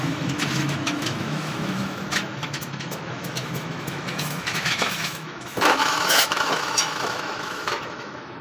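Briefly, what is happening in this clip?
Steel bars knocking and clinking as rods are fitted into a welded steel grill frame.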